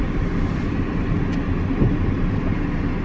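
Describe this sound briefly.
Nissan Primastar van's engine running, heard from inside the cabin as a steady low rumble.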